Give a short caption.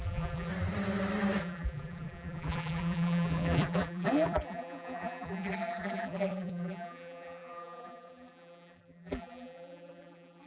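Rally car engines revving hard as cars pass one after another, the pitch climbing and dropping with each gear change and lift-off. The sound breaks off sharply a few times between passes.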